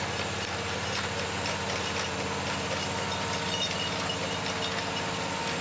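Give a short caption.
Well-drilling rig running steadily under load.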